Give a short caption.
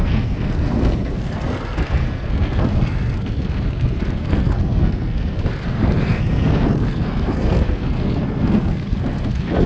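Wind buffeting the microphone over a steady low rumble from the boat's Suzuki outboard motor and the sea against the hull.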